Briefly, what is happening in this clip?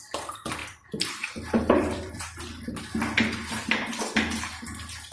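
Chopped vegetables being washed by hand in a steel bowl of water: irregular splashing and sloshing.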